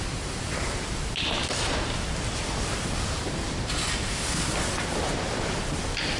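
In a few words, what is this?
hand clap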